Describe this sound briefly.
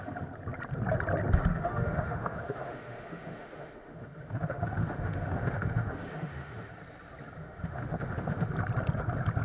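Scuba diver breathing through a regulator underwater.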